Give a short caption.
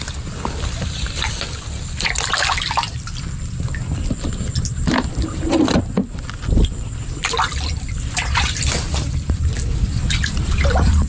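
Shallow muddy water being splashed and stirred by a hand, with trickling and dripping and several short splashes over a steady low rumble.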